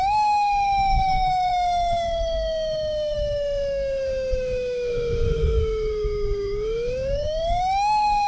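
Washington State tsunami warning siren sounding its wailing alert tone, the signal that a tsunami warning has been issued. The pitch rises quickly and then falls slowly over about six seconds. Near the end it rises again and begins another slow fall.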